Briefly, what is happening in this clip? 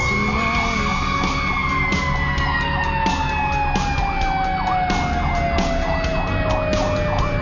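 Fire rescue truck's sirens heard from inside the cab while it runs to a call.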